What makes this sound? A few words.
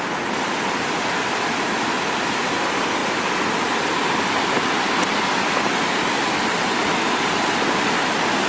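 waterfall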